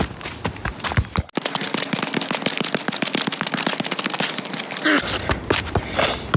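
A football being kicked up and trapped with the feet: sharp single touches about a second apart. In the middle comes a few-second stretch of rapid, even ticking with the deep end cut away.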